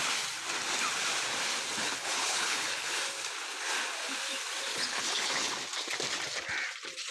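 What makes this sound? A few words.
dry leaves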